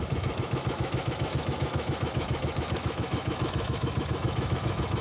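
Motorised outrigger boat's engine running steadily under way, a rapid even chugging of several beats a second.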